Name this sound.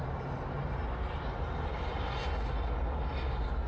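traffic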